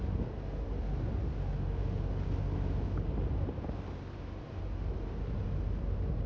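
Wind buffeting the microphone while riding in the open back of a moving 4x4, over a steady low rumble from the vehicle. The rush eases briefly about two-thirds of the way through.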